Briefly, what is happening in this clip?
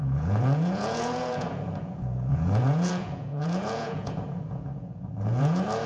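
BMW X5 xDrive40i's turbocharged inline-six revved through a Thunderbolt catback valvetronic exhaust. About four quick blips of the throttle, each rising sharply in pitch and falling back toward idle.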